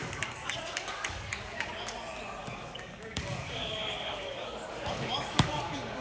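Sharp smacks of volleyballs being hit and bouncing on a gym's hardwood floor, echoing in the hall, with the loudest smack near the end. Players' voices murmur underneath.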